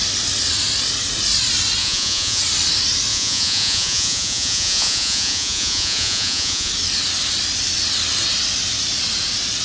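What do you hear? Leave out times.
Self-serve car wash spray wand hissing steadily as it sprays pre-soak onto a car's body, the hiss wavering as the wand sweeps across the panels.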